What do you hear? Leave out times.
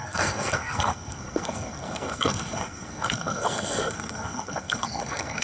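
Eating by hand: chewing and mouth clicks, with a few soft, wet squishing sounds from fingers mixing pieces of curried pork.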